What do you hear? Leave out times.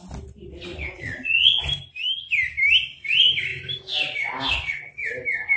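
Male common iora calling excitedly, as a male does when roused by a rival.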